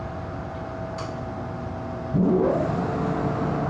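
MTR M-Train's traction motors and inverter starting up as the train pulls away: a low steady hum, then about two seconds in a whine in several tones that rises quickly in pitch and then holds steady.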